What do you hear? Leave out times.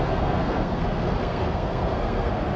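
Steady rush of airflow and engine noise inside the flight deck of an Airbus A300-600 on final approach.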